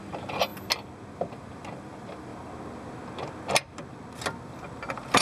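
C-frame ball joint press being screwed down on the lower ball joint of a 2001 Mazda B3000, forcing the worn joint out of the lower control arm: scattered sharp metal clicks and creaks, with a cluster of louder knocks near the end.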